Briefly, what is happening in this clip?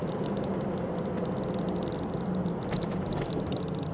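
Car driving, heard from inside the cabin: a steady engine hum with tyre and road noise, and a few brief hissy rattles.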